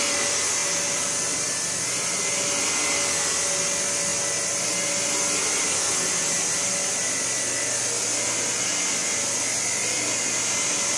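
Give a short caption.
Panasonic MC-UG729 Quiet Force upright vacuum cleaner running on carpet, motor and brush roll going steadily and sounding a little rough.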